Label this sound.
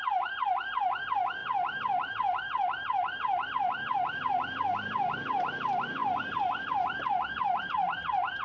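siren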